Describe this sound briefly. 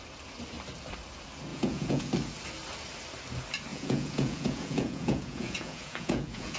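Metal ladle and iron wok clanking as chicken and green onions are stir-fried and tossed over a running gas wok burner.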